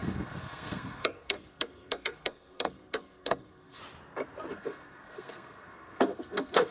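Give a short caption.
Steel jack drive bar and wrench clinking and rattling as they are handled and fitted to the minivan's spare-tire hoist.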